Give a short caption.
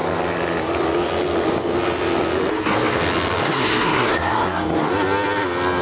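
Several sprint car buggies racing on a dirt track, their engines revving hard, rising and falling in pitch as they accelerate out of a bend and pass one after another.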